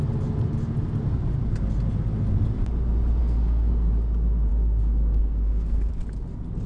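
Car driving, heard from inside the cabin: a steady low rumble of engine and road noise that deepens about two and a half seconds in.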